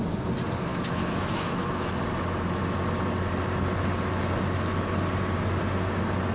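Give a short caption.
A motor vehicle driving on a paved road, heard from inside: steady engine and road noise with light rattling.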